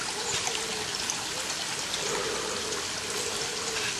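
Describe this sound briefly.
Wild boars rooting in forest leaf litter, heard faintly over a steady hiss.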